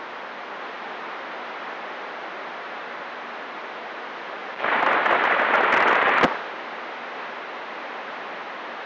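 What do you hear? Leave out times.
CB radio receiver hiss with the squelch open, broken by loud bursts of static as stations key up.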